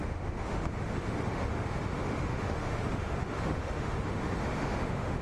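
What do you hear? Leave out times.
Steady rushing wind noise on the microphone of an RC flying wing in flight.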